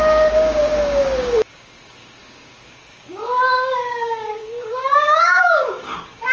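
Domestic cats yowling at each other in a standoff: one long falling yowl, then about a second and a half of quiet, then two more long wavering yowls, with another starting near the end.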